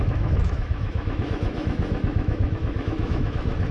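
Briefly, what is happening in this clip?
Motorcycle engine running steadily as the bike rides along a dirt road.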